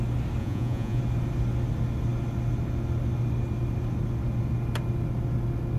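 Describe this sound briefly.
Siemens Velaro E320 (Eurostar Class 374) IGBT traction inverter under 1,500 V DC, the train pulling away and starting to accelerate.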